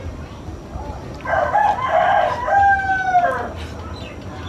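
A rooster crowing once, a call of about two seconds that starts about one and a half seconds in and ends on a long held note that falls away.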